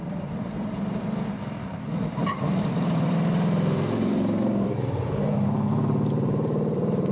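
1964 Pontiac GTO's 389 V8 with Tri-Power carburettors, running through a Magnaflow stainless exhaust as the car accelerates past. It gets louder about two and a half seconds in, and the engine note dips briefly around four and a half seconds in before it picks up again.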